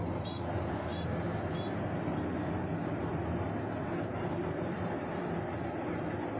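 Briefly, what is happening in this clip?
Kubota DC-93 combine harvester running steadily while cutting and threshing rice: a continuous dense mechanical drone of engine and threshing machinery.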